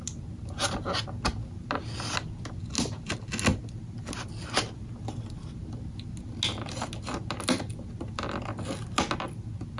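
Scissors blade slicing through the clear tape tab seals on a cardboard action-figure box, faint scratching and rustling of the card with a handful of sharp clicks as the blade snips and the box is handled.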